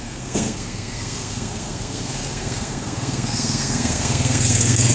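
Vehicle engine running with a low, steady pulsing hum, growing louder over the last two seconds.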